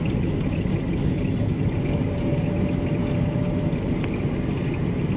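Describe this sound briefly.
A road vehicle is running at a steady pace, making a constant low rumble of engine and road noise, heard from the moving vehicle itself.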